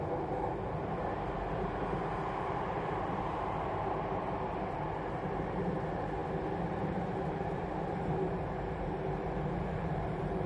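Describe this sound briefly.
MRT Jakarta electric train running at speed, heard from inside the carriage: a steady rumble of wheels on rail mixed with the hum of the traction motors.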